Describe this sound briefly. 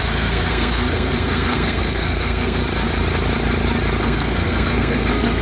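Engine of a sled-mounted Sleigh Auger ice auger running steadily under load as its auger bores through thick lake ice.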